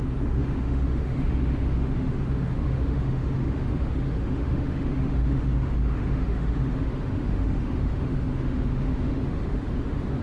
velbert, corbystrasse, lüftung der einkaufspassage
stereo okm aufnahme morgens, lüftung und taubenflug
soundmap nrw: social ambiences/ listen to the people - in & outdoor nearfield recording